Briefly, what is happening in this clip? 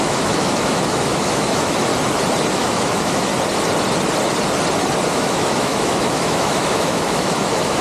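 Rushing whitewater of a mountain cascade and waterfalls.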